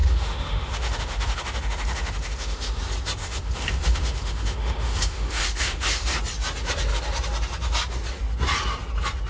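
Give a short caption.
Detailing brush scrubbing foamed cleaner into the plastic centre console of a car, a fast run of short scratchy back-and-forth strokes, fairly faint.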